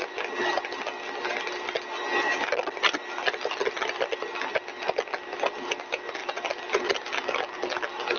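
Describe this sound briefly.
A single-stage rotor-and-stator compressor rig running steadily at full design speed.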